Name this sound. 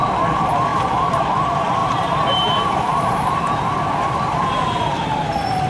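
siren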